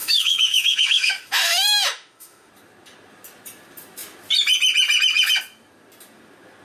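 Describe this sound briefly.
Moluccan cockatoo calling.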